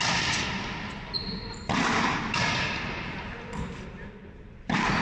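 Frontenis rally: rackets striking the rubber ball and the ball cracking against the front wall, sharp pairs of cracks about every two and a half seconds, each ringing with a long echo in the hall.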